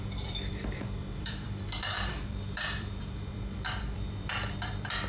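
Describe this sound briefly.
Intermittent clinks and scrapes of a utensil against a sandwich maker's plates and a ceramic dinner plate as toasted sandwiches are lifted out, over a steady low hum.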